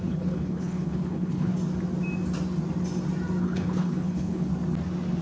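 Steady mechanical drone with a constant low hum, the running noise of a commercial kitchen's exhaust hood fan over a gas range.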